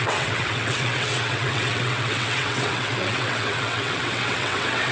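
Steady low hum under an even hiss: constant background room noise, with a faint click or two near the start.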